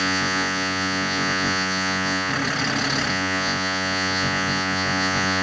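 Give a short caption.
GMC C7500 bucket truck's engine running steadily with the PTO engaged, driving the hydraulics of the Terex Hi-Ranger XT-55 boom as it moves. A steady high tone rides over the engine throughout.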